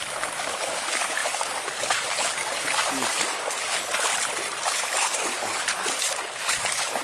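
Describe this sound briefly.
Shallow river water splashing: a steady rush of water with many quick, irregular splashes as a cast net holding a good catch of fish is handled in the river.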